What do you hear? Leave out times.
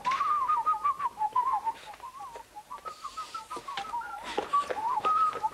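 A person whistling a tune, its short notes hopping up and down within a narrow range, with scattered short knocks and scrapes alongside.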